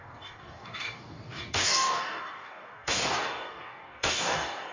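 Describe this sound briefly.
FK BRNO PSD pistol fired with its 9mm barrel.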